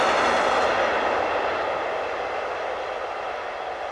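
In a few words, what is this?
freight train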